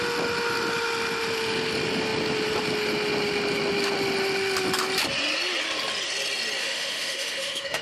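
Zipline trolley pulleys running along the steel cable with wind rushing past: a loud whir with a steady tone that slowly falls in pitch as the rider slows, stopping about five seconds in. The rushing noise goes on and cuts off suddenly near the end as the trolley arrives at the landing.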